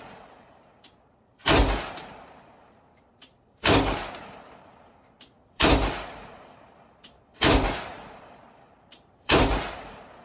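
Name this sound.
rifle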